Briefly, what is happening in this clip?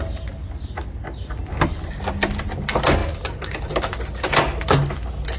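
Irregular clicks and knocks, a few sharp and closely spaced.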